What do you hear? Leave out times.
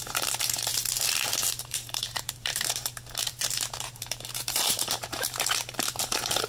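Foil wrapper of a Magic: The Gathering booster pack being torn and crinkled open in many small, irregular rips.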